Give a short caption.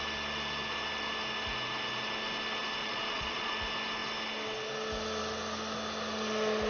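Hot Tools hair dryer running steadily as a heat source, blowing hot air to shrink heat-shrink tubing over soldered wires.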